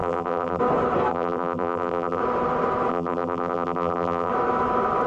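Sydney wooden-bodied Bradfield electric train motor car running: a steady whine of even pitch over the noise of the wheels on the rails.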